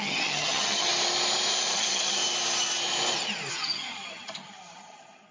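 Electric power tool motor running at full speed with a high whine, then switched off about three seconds in, its pitch falling as it winds down and fades out.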